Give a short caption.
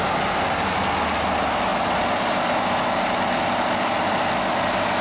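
Tatra 8x8 trial truck's diesel engine working hard under load, its revs rising and falling as it crawls over rough ground and through mud, with a couple of short hisses.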